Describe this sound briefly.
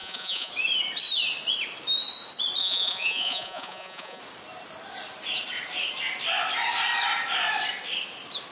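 Oriental magpie robin singing: a run of varied, clear whistled phrases that change pitch quickly, in bursts with short pauses.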